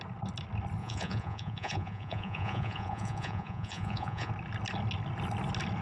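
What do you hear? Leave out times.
Fat bike rolling along a snowy trail, heard from a camera mounted on the bike.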